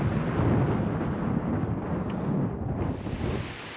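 Wind buffeting the camera's microphone: a loud, uneven, low rumble of wind noise that eases off just before the end.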